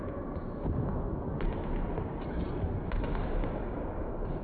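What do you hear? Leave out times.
Basketball bouncing on a hardwood gym floor.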